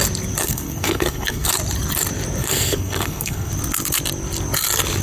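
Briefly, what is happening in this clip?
Grilled rice-field crab shells being bitten and chewed, crunching with a string of irregular sharp cracks.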